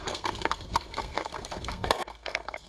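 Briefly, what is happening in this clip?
Airsoft gunfire.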